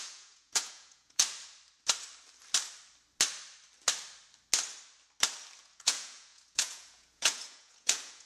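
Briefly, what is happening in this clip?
Sealed plastic bags of Lego pieces and a cardboard box being handled, crinkling and rustling with sharp crackles, for a little over half the time.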